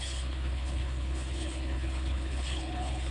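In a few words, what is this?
skid steer engine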